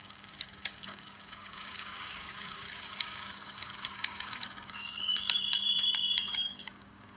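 Märklin AE6/6 model locomotive running on track with sounds from a sound decoder meant for an ET420 electric multiple unit, so the sounds do not match the locomotive. A hiss and scattered sharp clicks, then a high steady tone for about two seconds that cuts off suddenly.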